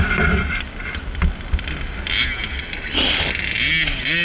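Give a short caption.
A radio-controlled truck's motor running at speed.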